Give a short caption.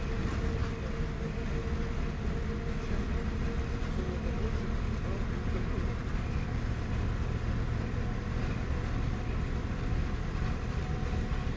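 LAZ-42021 intercity bus under way, heard from inside the passenger cabin: a steady engine drone with deep road and body rumble.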